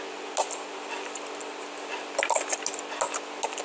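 Computer keyboard being typed on: a single keystroke about three-quarters of half a second in, then a quick run of key clicks through the second half.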